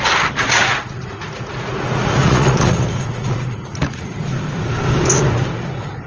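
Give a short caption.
A rag wiping and rustling over the metal armature and pinion drive of a starter motor as they are cleaned and handled, with irregular rubbing and scraping.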